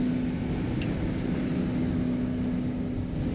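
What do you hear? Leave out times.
Volvo EC300EL hybrid excavator's diesel engine running steadily under working load as it digs and swings.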